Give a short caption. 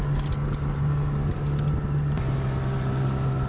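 Small boat's motor running at speed, with wind and water noise; its note wavers.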